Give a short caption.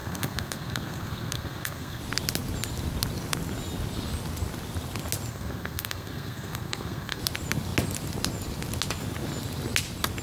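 Outdoor forest ambience.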